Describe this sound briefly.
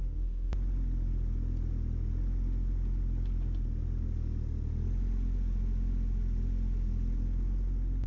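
JCB 8015 mini excavator's diesel engine running steadily under load as it digs soil with its boom and bucket, its note rising and falling slightly with the work.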